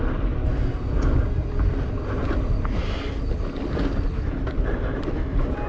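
Mountain bike riding down dirt singletrack: a steady rumble of tyres and wind on the camera microphone, with scattered clicks and rattles from the bike over roots and rocks.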